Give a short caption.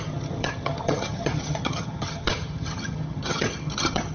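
Hand hammer striking a steel chisel held against a concrete floor.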